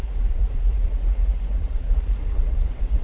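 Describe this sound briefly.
Jeep driving on a dirt forest road, heard inside the cabin: a steady low rumble of engine and tyres.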